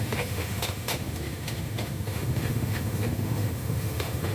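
Minced pork sizzling in a wok with a steady hiss, while a metal spatula scrapes and clinks against the wok again and again as it is stir-fried.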